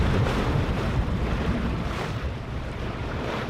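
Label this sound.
wind and water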